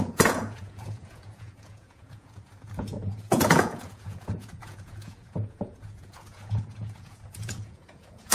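Steel bar clamps being loosened and lifted off a glued-up wooden block, knocking and rattling as they are handled and put down on a wooden workbench. Three bouts of clatter: near the start, about halfway, and near the end.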